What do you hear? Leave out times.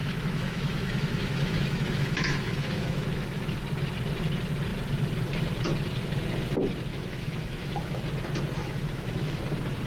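Steady low hum with scattered light clicks and knocks at irregular intervals, from small cockpit items such as the microphone being picked up and handled.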